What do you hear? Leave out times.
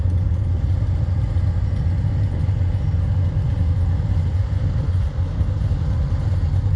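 Engines of classic Chevrolet cars idling with a steady low rumble as they roll slowly past.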